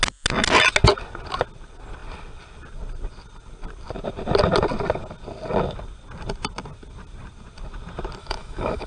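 Close handling noise: rustling, scraping and knocking as hands fumble with fishing gear and a spool of thread right at a chest-worn camera. The loudest is a quick cluster of knocks about half a second to half a second in, then another rustling burst around four and a half seconds in and a few scattered clicks.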